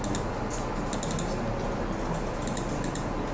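Scattered light clicks of a computer mouse and keyboard, irregular and a few per second, over a faint steady low hum.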